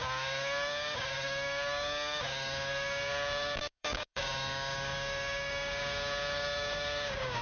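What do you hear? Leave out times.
Formula 1 V8 engine on track, held at steady high revs.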